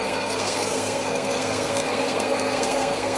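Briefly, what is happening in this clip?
Small motor driving a miniature wheat thresher, running steadily with a whine.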